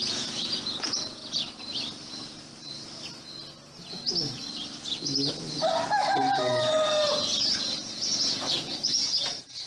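A rooster crowing once, about six seconds in, a call of roughly a second and a half that falls away at its end, over continuous high chirping of small birds.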